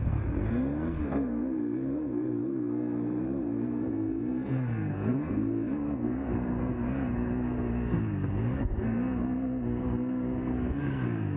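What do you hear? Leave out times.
Motocross bike engine heard up close from the camera rider's own bike, revving up and dropping back again and again through gear changes and corners.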